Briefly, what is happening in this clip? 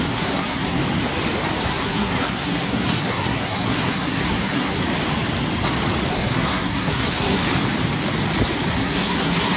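Wind buffeting the microphone: a steady low rushing rumble with no other distinct sound.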